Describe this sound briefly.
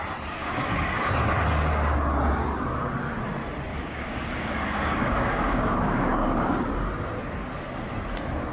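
Road traffic: vehicles passing along the street.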